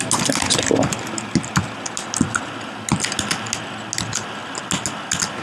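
Computer keyboard being typed on: quick irregular keystrokes in uneven bursts, thinning out around the middle.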